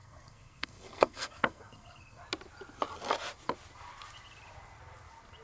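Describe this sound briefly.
Small birds chirping over a quiet outdoor background.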